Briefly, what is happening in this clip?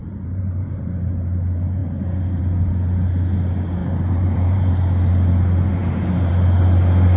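A Bombardier CL-415 water bomber's twin turboprop engines drone as it approaches low over the water, growing louder.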